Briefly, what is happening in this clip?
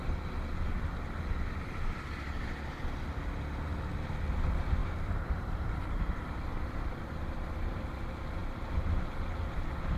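Motorcycle ridden along a road: a steady low rumble of wind and road noise on the microphone, with the engine running underneath and a faint steady high whine.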